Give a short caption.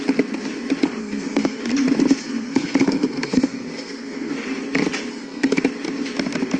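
Computer keyboard keys clicking in irregular bursts of typing, over a steady low background hum.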